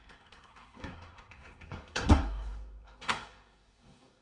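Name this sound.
door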